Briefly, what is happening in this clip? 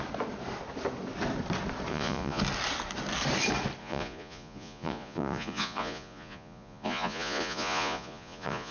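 Cardboard packaging and tissue paper being handled during an unboxing: paper crinkling and tearing and cardboard rustling, with a few sharp knocks.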